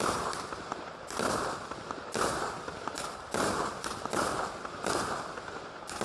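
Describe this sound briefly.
A 36-shot firework cake firing red-tailed shells that burst into red and silver coco pistil stars.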